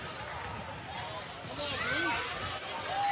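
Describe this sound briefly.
Basketball game on a hardwood gym floor: sneakers squeaking in many short squeaks.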